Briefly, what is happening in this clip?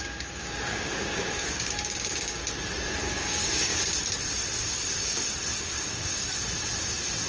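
JR West 207 series 1000-subseries electric commuter train running, heard from inside the passenger car.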